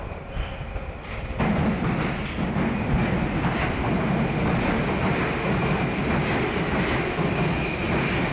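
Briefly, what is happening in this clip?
Prague metro 81-71M train arriving at a station.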